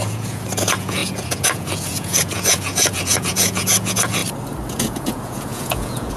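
Steel knife blade shaving and scraping a dry wooden leg, a run of short strokes about two a second that grow fainter after about four and a half seconds. The end of the leg is being pared down into a tenon to fit a drilled mortise hole.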